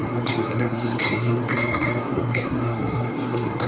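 Spoon and fork clinking and scraping against plates while eating, several short sharp clinks spaced irregularly about half a second to a second apart, over a steady low hum.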